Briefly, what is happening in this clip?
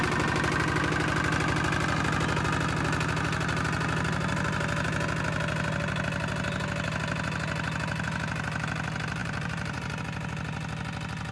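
Single-cylinder diesel engine of a two-wheel walking tractor running steadily under load as it pulls a plough through paddy soil.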